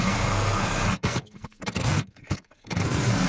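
Cordless reciprocating saw cutting through old iron heating pipe, running in spurts: it stops briefly about a second in, cuts in short bursts, pauses again about halfway through, then runs steadily once more.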